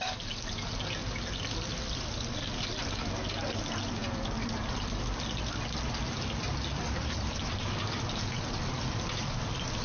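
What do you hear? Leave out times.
Scallion pancakes deep-frying in a wok of hot oil, the oil sizzling and crackling steadily.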